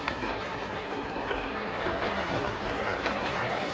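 Ice hockey play: a steady wash of skate blades scraping and carving the ice, with a few faint clicks of sticks and puck.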